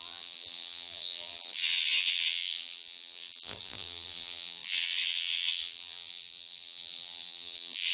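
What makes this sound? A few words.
shrike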